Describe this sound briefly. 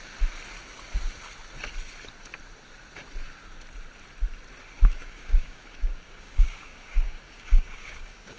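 Small ocean surf washing and hissing in the shallows.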